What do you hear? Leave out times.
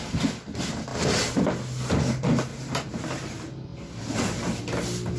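Cardboard box handled and turned over by hand on a wooden surface.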